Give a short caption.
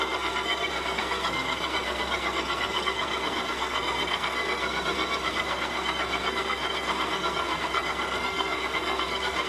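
VMC650 vertical machining center milling.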